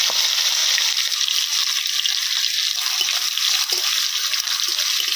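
Panch phoron, the Bengali five-spice seed mix, sizzling in hot oil: a steady hiss with a few faint pops of the seeds.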